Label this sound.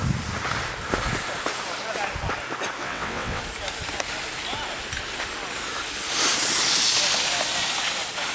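wind noise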